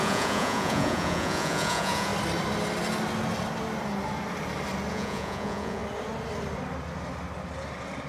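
Caterpillar 637C twin-engine scraper's diesel engines running as the machine drives past and pulls away, the sound fading steadily as it goes.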